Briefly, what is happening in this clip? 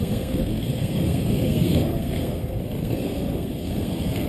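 Wind rushing over a helmet-mounted camera's microphone while riding a bike around a track, mixed with the rumble of tyres rolling on pavement, swelling and fading in waves with speed.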